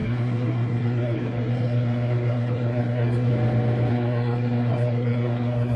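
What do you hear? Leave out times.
Steady low mechanical hum made of several held tones.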